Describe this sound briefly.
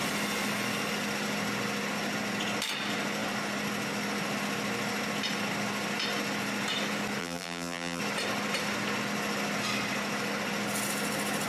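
Metal spinning lathe running with a steady hum while a hand-levered spinning bar rubs and presses against the rotating sheet-metal dome, giving a continuous scraping noise.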